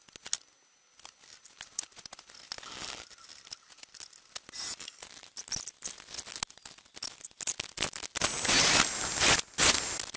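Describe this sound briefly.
Sieg X1 mini mill drilling holes in a solid steel part with a twist drill.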